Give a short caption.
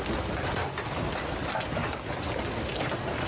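Hail falling heavily: a dense, irregular clatter of individual hailstone strikes over a steady rushing noise.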